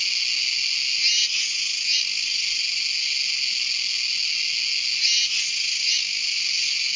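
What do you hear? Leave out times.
Kuroiwa's cicada (Meimuna kuroiwae) singing.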